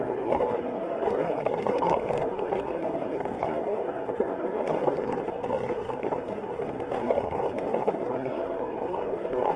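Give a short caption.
Aprilia SportCity scooter's engine running steadily while riding along, with a few short clicks and rattles in the latter part.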